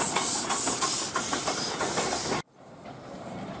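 Steam hissing from the cylinders of a Bundaberg Fowler 0-6-2T narrow-gauge tank locomotive as it moves slowly, pulsing about two or three times a second. It cuts off abruptly about two and a half seconds in, leaving a much quieter steady background noise.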